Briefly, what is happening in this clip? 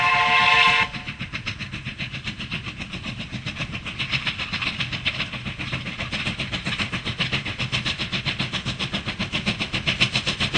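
Double-headed QJ class 2-10-2 steam locomotives working toward the listener, their exhaust beating rapidly over a low rumble that grows louder as they come closer.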